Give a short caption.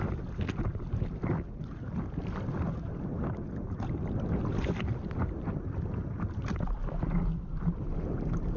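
Wind buffeting a camera microphone mounted on an inflatable moving across a lake, with water slapping and splashing irregularly against the inflatable's hull over a steady low rumble.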